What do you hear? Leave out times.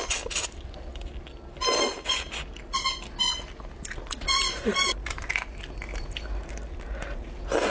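Close-miked crawfish peeling and eating: boiled crawfish shells cracking and tearing under gloved fingers, wet with sauce. It comes as an irregular series of sharp cracks and clicks.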